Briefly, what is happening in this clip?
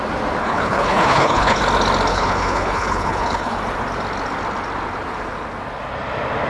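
Preserved bus engines running.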